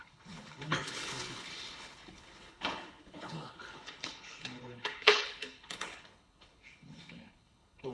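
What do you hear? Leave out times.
Packaging being handled as items are packed into a cardboard box: rustling, clicks and knocks.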